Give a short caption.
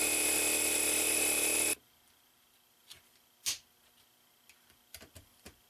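Small portable electric air compressor (tire inflator) running steadily, pumping air into a tire whose bead will not seat.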